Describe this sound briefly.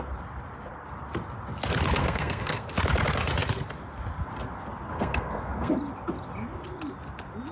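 Racing pigeon cooing.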